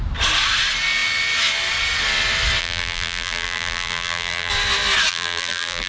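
Circular saw cutting through a cedar 4x4 post, finishing the last side of a cut already made on three sides. The saw starts about half a second in and runs steadily under load.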